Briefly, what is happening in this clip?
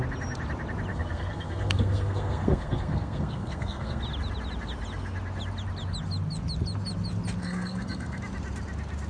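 Two cars drive off one after the other, each engine rising in pitch as it accelerates away. After them, ducklings peep in quick repeated high chirps.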